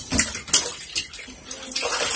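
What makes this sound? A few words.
water splashing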